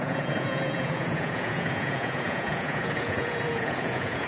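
Kingscale live-steam miniature model of the BR Standard 4 tank locomotive 80080 running along the track with the riding trolley behind it. The moving train makes a steady, even running noise throughout.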